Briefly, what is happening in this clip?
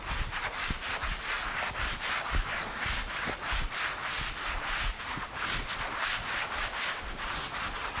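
Blackboard eraser wiping chalk off a chalkboard in rapid back-and-forth strokes, a steady dry scrubbing.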